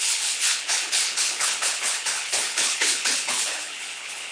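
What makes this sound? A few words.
paintbrush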